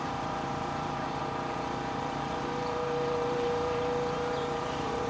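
Steady motor drone made of several unchanging tones. A single clear hum grows louder about halfway through.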